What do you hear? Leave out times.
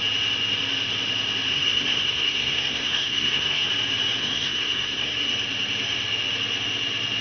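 Metal lathe running and cutting a cast iron pulley.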